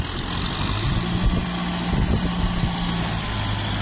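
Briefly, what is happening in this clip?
Kubota M6040SU tractor's four-cylinder diesel engine running steadily, its pitch stepping up and down now and then as the load or throttle changes, with a few short knocks along the way.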